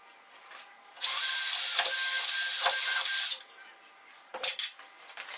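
Cordless drill running at speed for just over two seconds with a high whine that dips briefly several times, drilling a small hole through a guide hole in a steel rule into the tabletop. A short clatter follows as the drill is set down on the table.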